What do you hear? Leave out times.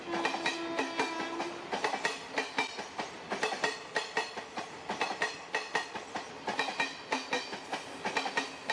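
Train running past with a steady, rapid clatter of wheels over the rail joints, and two horn blasts.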